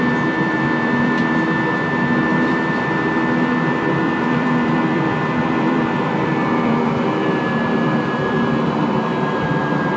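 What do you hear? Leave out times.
Airbus A320 cabin noise heard at a window seat beside the wing: the steady rush and drone of the jet engines and airflow, with a high engine whine and a low hum that pulses slowly and regularly.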